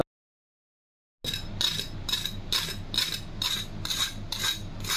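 Flat metal spatula tapping and scraping the crisp, grill-toasted top slice of a thick sandwich, about two crunchy strokes a second, showing how crispy the toast is. The sound drops out for about a second near the start.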